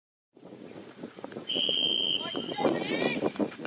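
Referee's whistle: one steady high blast of about half a second, about two seconds in. Then players shout across the pitch, over wind on the microphone.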